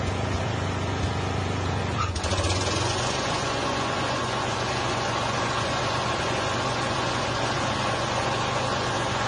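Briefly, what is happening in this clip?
Toro TimeMaster mower's single-cylinder engine running on a test run after its head gasket replacement and valve adjustment.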